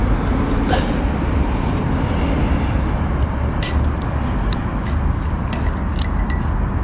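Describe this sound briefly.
Wind buffeting the microphone as a steady low rumble.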